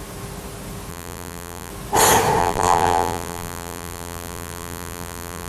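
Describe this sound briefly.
A woman sobbing.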